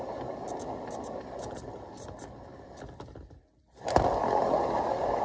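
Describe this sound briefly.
Canvas spinner turning a freshly poured acrylic painting, giving a steady whirring rumble that slowly fades.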